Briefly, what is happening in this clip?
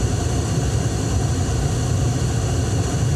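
Furnace burners firing steadily: a constant low rushing rumble with faint steady tones above it, unchanging throughout.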